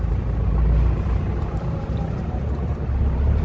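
Steady low rumble of vehicle and road noise.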